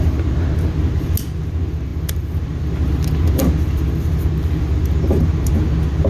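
A few scattered, sharp metallic clicks and clinks of a hand tool working a T-30 Torx fastener under a van. They come irregularly, about four in all, over a steady low hum.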